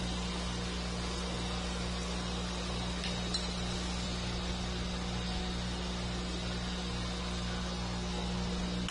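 Steady low hum, with a few light clinks of a metal spatula against an aluminium pot as sliced pork liver is stirred. A short clatter of knocks comes near the end.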